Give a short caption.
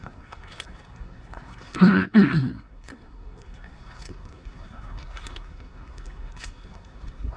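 Kayak drifting on calm water.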